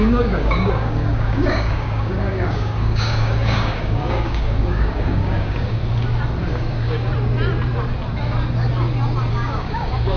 Walking in the traditional market, Traffic sound, Road construction sound
Hsinchu County, Taiwan, August 2017